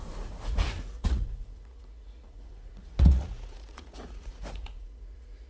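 Cardboard rustling and scraping as a small taped cardboard package is lifted out of a shipping box, then one loud thunk just past halfway as it is set down on a table, followed by a few light knocks.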